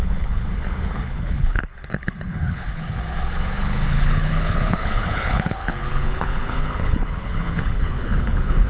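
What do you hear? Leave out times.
Motorcycle engine pulling up in pitch and dropping again several times, as with acceleration through gear changes. Heavy wind buffeting on the microphone throughout.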